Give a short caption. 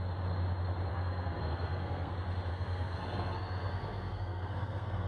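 VIA Rail diesel locomotives rumbling steadily with a deep hum as the train moves slowly along the track.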